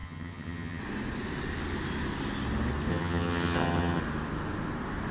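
Road traffic: a motor vehicle passing close by, its low engine and tyre rumble building to its loudest about three to four seconds in, with a brief higher whine near four seconds in.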